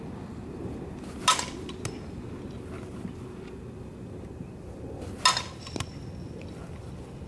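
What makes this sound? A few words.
softball bat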